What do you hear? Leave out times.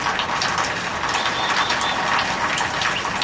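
Steady outdoor hiss with scattered sharp clicks and a few faint, high bird-like chirps.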